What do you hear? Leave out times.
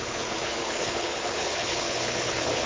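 DeWalt miter saw running steadily at full speed, its blade brought down through a molding board to cut it to length.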